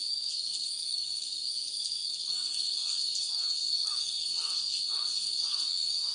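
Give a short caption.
Hundreds of Japanese wind bells (furin) tinkling in the breeze, their light strikes scattered throughout, over a steady high-pitched summer insect chorus.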